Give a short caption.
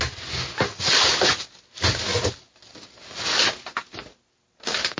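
Rustling and handling noise from a handheld camera being carried around, in irregular short bursts with silent gaps between them.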